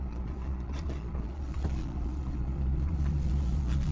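Low, steady rumble of an idling car engine heard from inside the cabin. About halfway through it grows a little louder as a steady hum joins it. A few faint clicks sit over it.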